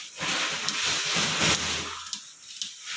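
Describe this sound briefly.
Miniature circuit breakers on a panel board being switched on one after another, giving sharp clicks over a loud rushing hiss.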